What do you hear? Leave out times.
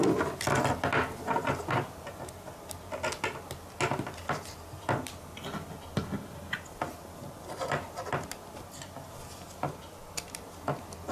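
K'nex plastic rods and connectors clicking and rattling as they are handled and snapped together by hand.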